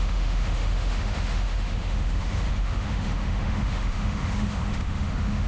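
Passenger boat's engine running steadily with a deep, low drone, over water churning and splashing at the stern.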